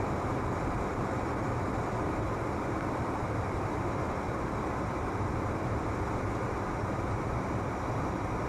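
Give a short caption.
Steady road and engine noise of a car driving at cruising speed, heard from inside the cabin.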